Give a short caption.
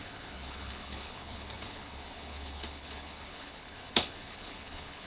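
Typing on an Apple keyboard: scattered light key clicks, some in quick little runs.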